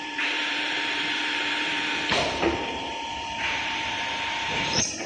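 Automatic glass drilling machine at work: a steady motor whine runs under two long stretches of harsh hissing from the drilling head, broken by a sharp knock about two seconds in and another near the end.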